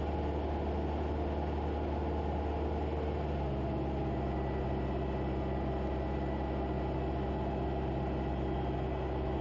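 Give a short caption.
Kubota compact tractor's diesel engine running steadily while plowing snow.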